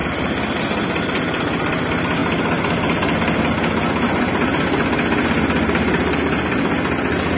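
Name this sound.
motor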